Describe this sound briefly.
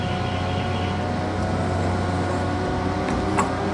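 Steady hum of a small electric desk fan running.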